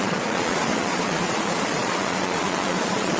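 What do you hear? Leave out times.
Torrential rain pouring down, a steady dense hiss of heavy rainfall and splashing water with no break.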